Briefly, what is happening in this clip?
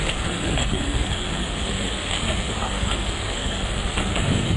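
Train of passenger coaches rolling slowly past, wheels running on the rails with a steady rumble and rattle.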